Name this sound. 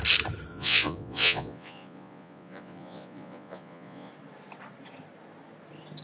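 ratchet wrench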